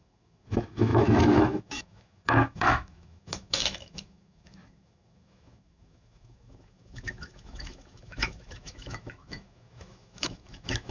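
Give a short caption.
Hands breading a patty in a small glass bowl: a patty rubbed and pressed in flour, with sharp clicks and knocks of glass bowls on a bamboo cutting board.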